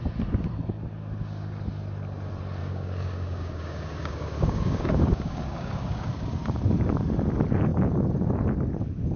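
Light single-engine propeller trainer on final approach for a touch-and-go, its engine and propeller giving a steady drone. About four and a half seconds in this gives way to gusty wind buffeting the microphone.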